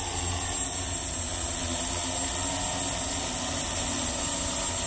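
Large multirotor drone's electric motors and propellers running steadily while it stays on the ground, a continuous hum.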